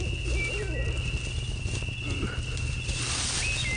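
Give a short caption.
Eerie ambient soundscape: a steady low rumble under a constant high whine.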